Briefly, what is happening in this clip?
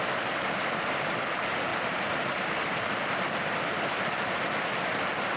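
Steady rush of a stream and small waterfall.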